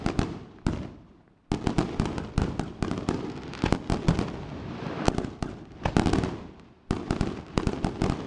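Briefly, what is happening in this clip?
Fireworks display.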